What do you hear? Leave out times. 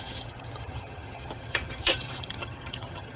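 A fork set down on a metal serving tray.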